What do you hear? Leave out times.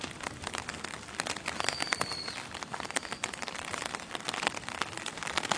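Steady rain falling, with many close drops tapping on an umbrella overhead.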